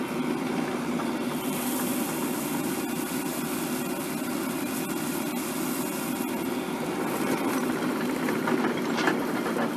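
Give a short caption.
Compact tracked excavator's diesel engine running steadily under load while its bucket dumps gravel, with a few sharp knocks along the way.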